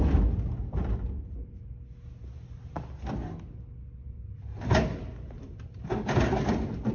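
Snack vending machine being used: a loud clunk and rattle at the start, then the hinged flap of the delivery bin knocking and rattling as a hand pushes it open and takes items out, with a sharp knock about five seconds in and a run of rattles after it.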